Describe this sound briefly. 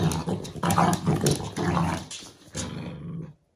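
American bully dogs, an adult and a puppy, growling in rough play as they tug and wrestle. The growling comes in irregular stretches, cut off abruptly a few times.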